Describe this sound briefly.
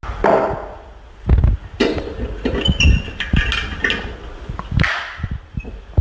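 Irregular light knocks and clicks of a large glass whiskey bottle being handled in its metal tilting stand, with a few sharper knocks.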